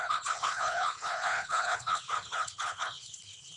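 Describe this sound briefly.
Chickens clucking.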